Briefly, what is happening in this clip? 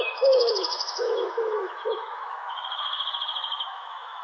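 Park ambience: songbirds chirping and singing in short phrases and trills throughout, over a steady background hiss.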